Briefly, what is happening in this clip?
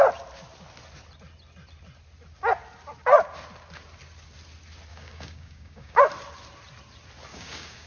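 A squirrel dog barking at the foot of a tree, in short sharp barks that come singly and in quick runs of three to five. This is a tree bark, the sign that the dog has a squirrel treed.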